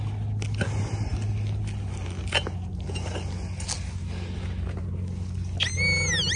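Crunching and scraping of soil as a trowel and pinpointer probe a dig hole, with scattered clicks over a steady low hum. About six seconds in, a metal detector gives a loud warbling alert tone, signalling a metal target, a buckle fragment, in the loose soil.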